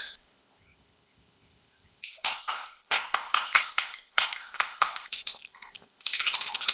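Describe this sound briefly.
A steel spoon clinking on bowls.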